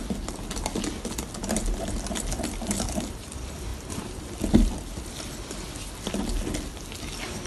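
Wire whisk stirring flour into a thick cake batter in a glass bowl, a faint, irregular patter of small taps and scrapes against the glass, with one louder knock about four and a half seconds in.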